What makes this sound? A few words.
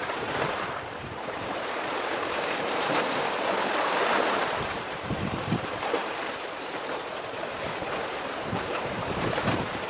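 waves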